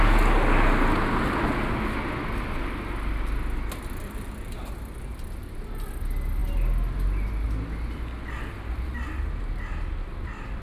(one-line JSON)
{"title": "schönfeldsraße 19 rgb., 慕尼黑德國 - soundwalk", "date": "2014-05-10 19:14:00", "description": "Walking in and outside the gallery space, Birdsong, Traffic Sound", "latitude": "48.15", "longitude": "11.58", "altitude": "519", "timezone": "Europe/Berlin"}